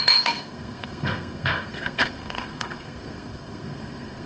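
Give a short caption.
Metal serving spoon scraping and clinking against a foil pan while dishing up chicken pot pie.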